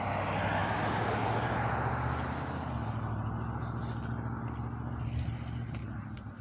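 A road vehicle driving past on the road alongside: tyre and engine noise swells in the first couple of seconds, then fades as it moves away, over a steady low hum.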